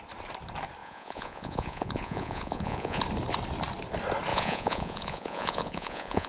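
Footsteps of a person running along a leaf-covered forest path: a quick, irregular run of thuds and crunches that grows louder about one and a half seconds in.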